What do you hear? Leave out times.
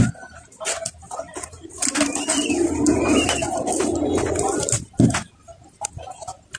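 Faux pearl beads clicking and knocking against one another as the beaded bag is handled and its fishing line is threaded and tied. The clicks come scattered and uneven.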